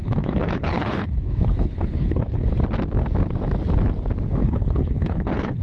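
Heavy wind buffeting the microphone of a motorcycle rider at speed, a steady low rumble with rapid flutter and gusts.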